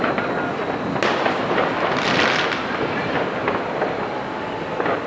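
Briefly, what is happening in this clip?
Distant New Year fireworks across the city, a continuous mass of popping and rumbling.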